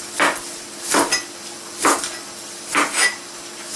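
Chef's knife chopping salted herring fillet into pieces on a plastic cutting board: five sharp chops, about one a second.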